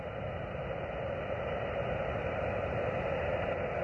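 Xiegu G90 HF transceiver's speaker giving steady band hiss on 12 metres, with the receiver open between transmissions and no station audible. The hiss is narrowed by the SSB filter to a thin voice-band rush.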